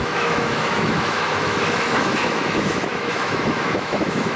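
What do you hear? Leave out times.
Heavy diesel excavator engine running steadily at working speed, with a dense mechanical rush over it.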